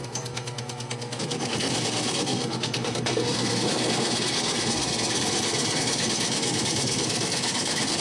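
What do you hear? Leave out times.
Wood lathe running while a turning gouge cuts a freshly dug, green sassafras root blank: a loud steady cutting noise over the motor's hum.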